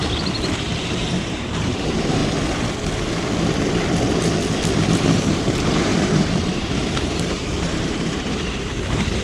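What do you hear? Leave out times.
Inline skate wheels rolling over a gravel path, with a gritty crunching and crackling as he strides.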